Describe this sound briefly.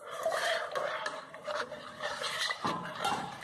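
Refined sugar pouring in a stream into a pot of simmering pitanga juice while a spatula stirs it, with scattered small clicks and scrapes of the utensil against the pot.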